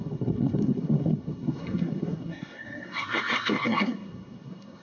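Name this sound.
horse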